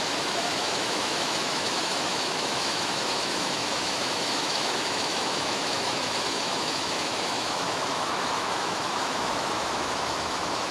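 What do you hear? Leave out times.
Heavy rain pouring steadily onto wet concrete pavement and grass, a dense, even hiss of splashing drops that stays level throughout.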